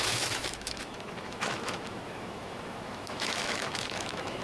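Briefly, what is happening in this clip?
Plastic bag crinkling and rustling as a hand rummages through a cardboard box, in two spells.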